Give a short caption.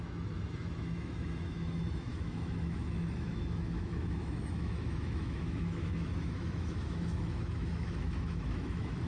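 Intermodal freight train cars carrying trailers rolling past close by: a steady low rumble of steel wheels on the rails, with a few faint clicks from the wheels and rail joints.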